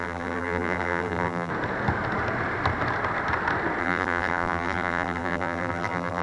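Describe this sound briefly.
HO-scale model train running along the track, picked up by a small camera riding on it: a steady rolling rattle of wheels on rails with scattered light clicks.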